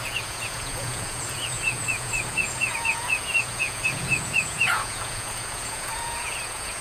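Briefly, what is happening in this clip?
Chickens clucking.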